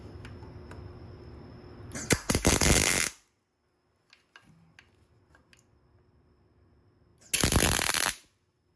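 Arc welding on a steel motorcycle frame mount: two short bursts of crackling arc, each about a second long, the first about two seconds in and the second near the end, over a faint steady background hum.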